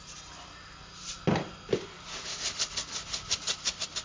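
A sharp knock about one and a half seconds in, with a lighter one just after, then a pepper shaker shaken over a frying pan of pork chops in a quick steady rhythm of about five shakes a second.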